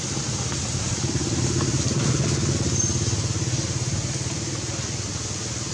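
Engine of a passing motor vehicle running steadily; it grows louder about one and a half to two and a half seconds in, then slowly fades.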